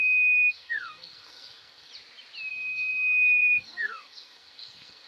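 Caged common iora (cipau) singing: a long, steady high whistle of about a second that ends in a short falling note, given twice about three seconds apart.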